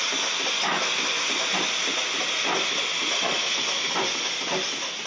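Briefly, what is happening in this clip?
Narrow-gauge steam locomotive getting under way, with a heavy hiss of steam over regular exhaust chuffs.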